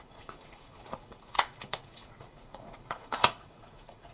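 A few sharp clicks over a steady hiss, the two loudest about one and a half and three and a half seconds in.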